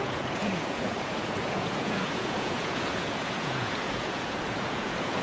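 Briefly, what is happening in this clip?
Rushing river water through class 1–2 rapids: a steady, even rush with no breaks.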